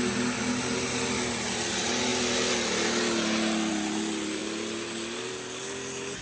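Minneapolis-Moline G850 superstock pulling tractor running at full power, dragging the weight sled. Its engine note sags slightly in pitch under the load partway through, then cuts off abruptly near the end as the pull finishes.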